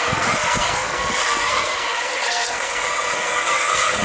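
Radio-controlled racing monohull boats running at full speed: a steady high-pitched whine over the hiss of water spray.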